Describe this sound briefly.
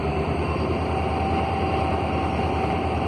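LHB passenger coaches of an express train rolling past: a steady noise of wheels running on the rails.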